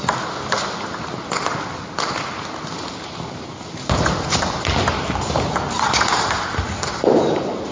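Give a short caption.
Table tennis rally: a celluloid/plastic ping-pong ball clicking off the rubbers of the bats and bouncing on the table at an irregular, fast rate.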